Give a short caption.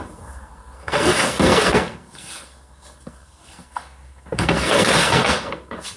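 Clothes being put by hand into a tumble dryer drum.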